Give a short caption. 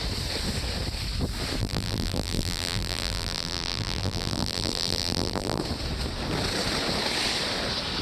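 Wind buffeting the microphone as the camera moves down a ski slope.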